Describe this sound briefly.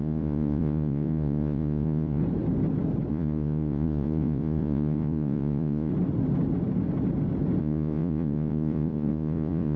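Steady cabin noise of an Airbus A321neo airliner in flight: a constant low rush of engine and airflow noise with a faint steady hum.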